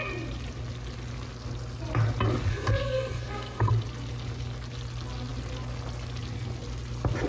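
Several light knocks and clinks of dishes and utensils being set down while a plate is arranged, scattered over a steady background hiss.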